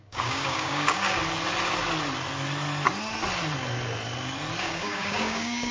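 Handheld electric mixer running in a bowl of cream cheese frosting. It starts about half a second in and its motor pitch wavers up and down as the thick mixture loads it.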